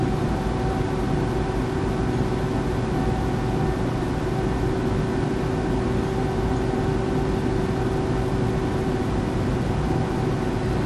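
Steady faint electrical hum and hiss with a thin, even tone: background noise of the amplifier test bench, unchanged while the dyno run is measured.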